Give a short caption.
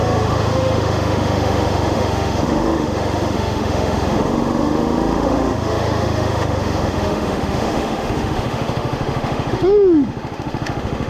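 Coleman BT200X mini bike's single-cylinder 196cc four-stroke engine running under load, its pitch stepping and gliding up and down as the throttle is worked.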